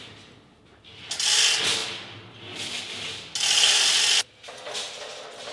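Manual chain block (chain hoist) being worked: the chain running through the block with its ratchet clicking, in several bursts of about a second each, one stopping abruptly about two-thirds through.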